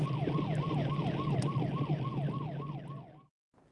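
Emergency-vehicle siren in a fast yelp, its pitch sweeping up and down about three times a second, fading out and going silent shortly before the end.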